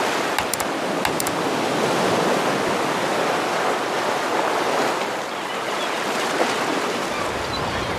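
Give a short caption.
Ocean surf washing onto a beach.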